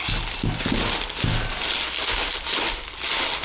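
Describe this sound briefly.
A plastic shipping bag and its packing material being handled and pulled apart by hand: an irregular run of crinkling, crackling rustles.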